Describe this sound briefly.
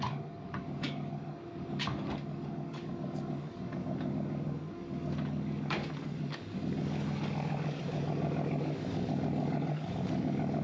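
Fishing boat's engine running under way.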